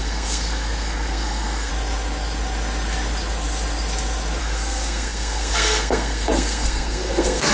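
A strung PVC bow is set down on a hardwood floor: a few faint taps about five and a half seconds in, then one sharp knock just before the end, over a steady low hum.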